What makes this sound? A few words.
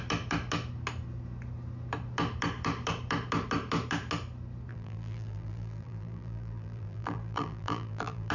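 chisel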